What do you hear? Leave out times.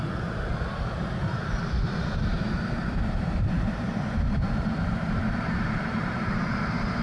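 A Cessna 172 Skyhawk lands and rolls out on the runway, its single piston engine and propeller running at low power.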